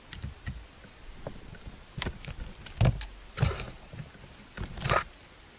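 Small plastic clicks and handling noise as a new blade fuse is fitted into a car's interior fuse box with a plastic fuse puller, with one sharp click about two and a half seconds in and a few short scraping sounds.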